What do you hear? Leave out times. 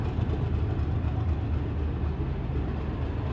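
Class 31 diesel locomotive's English Electric V12 engine working steadily as it hauls the train slowly away from the platform, heard from a coach behind it, with the coach rolling on the rails.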